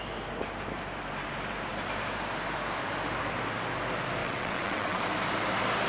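Terberg-built Volvo heavy recovery truck towing a bus and driving closer: diesel engine and rolling tyre noise growing steadily louder as it nears.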